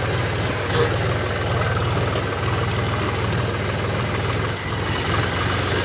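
HMT 5022 tractor's diesel engine running steadily, its even low throb heard close up from the driver's seat.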